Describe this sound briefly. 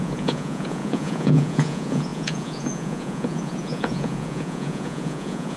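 A few light clicks and taps from hands working on small handlebar parts and screws.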